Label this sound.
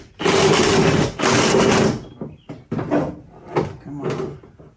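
cordless drill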